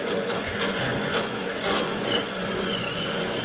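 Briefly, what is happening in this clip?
Cordless drill running steadily with a very small bit, drilling a pilot hole through a grill's metal burner tube.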